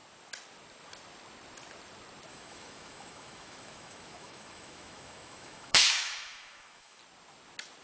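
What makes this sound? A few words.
rifle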